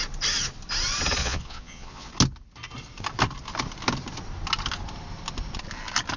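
Cordless drill-driver spinning a screw in a Jeep's dash for about a second, with a thin high whine, then a sharp knock and scattered clicks and knocks of dash trim being worked loose by hand.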